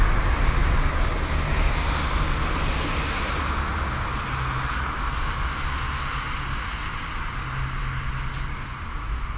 Bavariaring, Ludwigsvorstadt-Isarvorstadt - on the road
Walking on the road, Bells, Traffic Sound, The sound of traffic lights
Munich, Germany, 11 May 2014